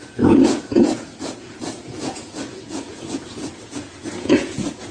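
A sow grunting low: two short grunts close together about half a second in, and a softer one near the end, with faint rustling between.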